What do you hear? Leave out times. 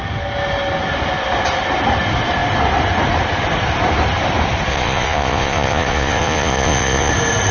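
A Tohoku Shinkansen train, an E5-series set coupled to a mini-shinkansen set, pulling into a station and slowing.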